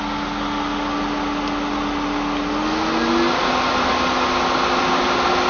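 Hayward Super Pump VS variable-speed pool pump motor ramping up to its top speed of 3200 RPM: a steady hum that grows gradually louder, its pitch rising over about a second and settling about three and a half seconds in.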